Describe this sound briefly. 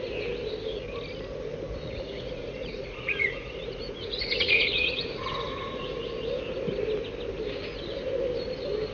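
Chickadees chirping and twittering rapidly, over a steady lower hum.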